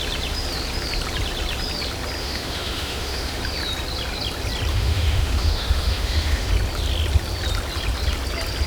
thin brook seeping among the trees. (roland r-07)